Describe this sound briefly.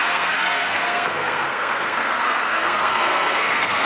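City street traffic noise.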